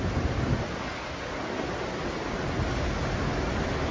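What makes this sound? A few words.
thunderstorm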